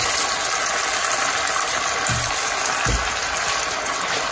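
Onions, garlic and green chillies sizzling quietly in oil with a little added water in a nonstick frying pan, with a few faint soft knocks as a wooden spatula stirs them.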